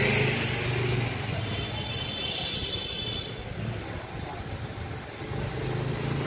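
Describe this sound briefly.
A motor vehicle engine running with a steady low hum, over street noise.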